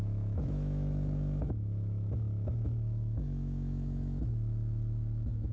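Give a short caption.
Pioneer 5-inch PA woofer in a ported box playing a loud, deep bass line.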